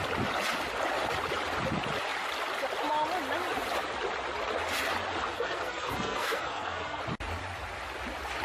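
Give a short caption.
River water rushing steadily over a shallow, stony riverbed.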